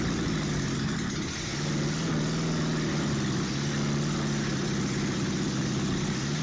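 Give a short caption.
Freshly rebuilt air-cooled Volkswagen Beetle flat-four engine (1600 cc cylinders and pistons on a 1300 block, sharper camshaft) running steadily and loud just after starting, its revs rising and falling several times.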